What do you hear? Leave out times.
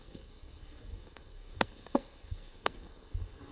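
Wood fire crackling.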